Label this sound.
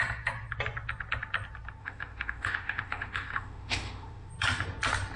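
gas torch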